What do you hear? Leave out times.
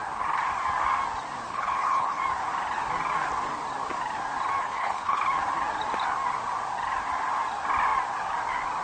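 A huge flock of common cranes calling in flight: a dense, continuous chorus of many overlapping trumpeting calls.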